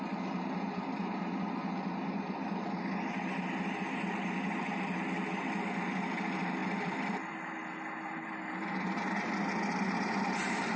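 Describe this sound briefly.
Diesel locomotive engine sound running steadily, with a constant low hum.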